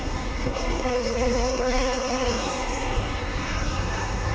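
A steady motor or engine drone with a whining tone that steps up a little in pitch about a second in and then holds.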